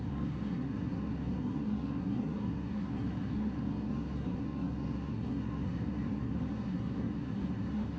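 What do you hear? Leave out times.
A BMW R 1250 GS boxer-twin engine runs steadily at highway speed with wind noise.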